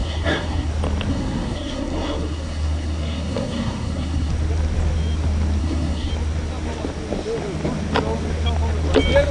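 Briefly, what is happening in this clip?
Muffled, untranscribed voices and knocks and rustles from a hand-held camera pole being handled, over a steady low rumble.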